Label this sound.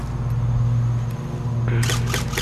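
airsoft gun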